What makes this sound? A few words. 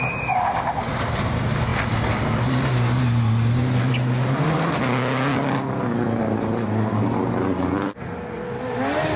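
rally car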